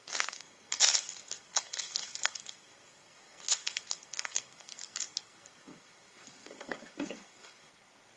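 Chihuahua puppy chewing and pulling at plush toys: faint quick crackling and rustling in three spells, with short rests between, the last one duller.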